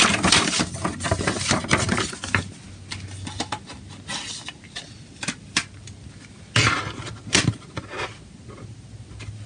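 Paper CD booklet rustling as it is folded, with a loud sharp tick under half a second in, then scattered light clicks. About three-quarters of the way through comes a short burst of handling and a sharp clack from the plastic CD jewel case.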